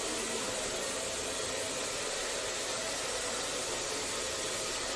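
Small battery-powered handheld fan running steadily close to the microphone, a constant whirring hiss with a faint motor hum.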